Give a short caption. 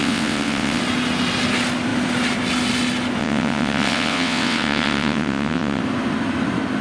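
Fire apparatus diesel engines running steadily at pumping speed, a continuous engine hum.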